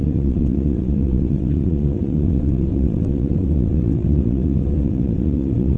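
Jet airliner cabin noise at a window seat over the wing in flight: a steady, loud rumble of engines and airflow, with a faint steady hum.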